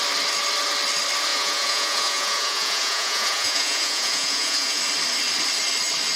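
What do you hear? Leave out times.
Handheld angle grinder running steadily, its abrasive disc grinding a high-carbon steel file clamped in a vise, with a high motor whine over the grinding hiss. This is the rough shaping of a knife blank's outline from the old file.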